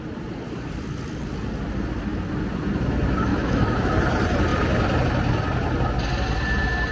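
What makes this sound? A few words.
vehicle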